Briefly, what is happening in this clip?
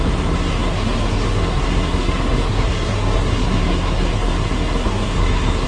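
Steady drone of a tour helicopter's turbine and rotors, with a strong low hum and thin steady whines above it, unchanging throughout.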